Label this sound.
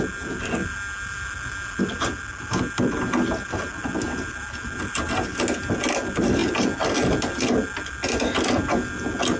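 model airplane parts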